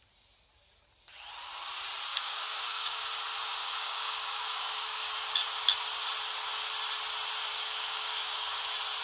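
A handheld power tool switches on about a second in and runs steadily with a whine, scraping away the hard citrus wood of an orange-tree bonsai. A few sharp clicks come through it.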